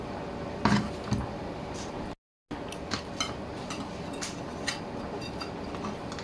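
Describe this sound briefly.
Kitchen knife and raw shell-on shrimp handled on a wooden cutting board while the shrimp are deveined: sparse small clicks and taps.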